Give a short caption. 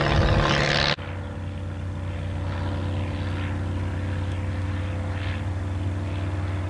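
Walter Mikron 60 hp four-cylinder inverted inline engine and propeller of a Bücker Bü 180 Student droning steadily in flight overhead.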